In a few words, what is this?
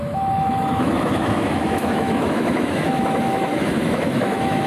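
level crossing, train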